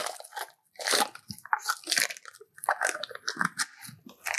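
Plastic packaging crinkling and crackling in irregular bursts as it is handled and opened to get a drill press chuck adapter out.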